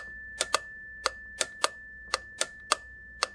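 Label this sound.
clicks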